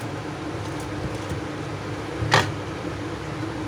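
Black electrical tape being peeled off and handled, with one short crackle about two and a half seconds in, over a steady low hum.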